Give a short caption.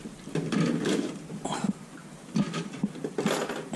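Scattered clicks, light knocks and rustling as gear is handled on a boat deck.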